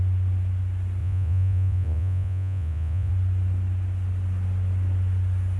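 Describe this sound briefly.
Fishing boat's engine running steadily underway.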